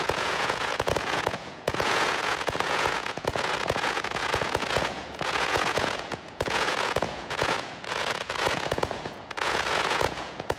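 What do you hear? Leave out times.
Fireworks display.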